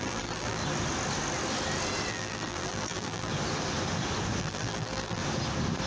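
Steady hum of city street traffic, with a single sharp click about three seconds in.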